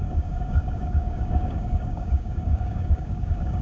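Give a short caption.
Wind buffeting the microphone in an unsteady low rumble.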